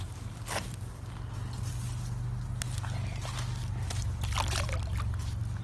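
Scuffs and small knocks of a child's steps and handled rocks on a stony lakeshore, then a small splash as a thrown rock lands in the lake, all over a low steady rumble.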